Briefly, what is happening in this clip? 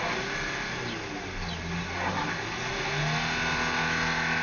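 Renault Kangoo van's engine revving in surges as the van tries to pull out of mud, its wheels spinning.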